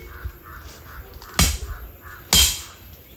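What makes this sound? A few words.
chopping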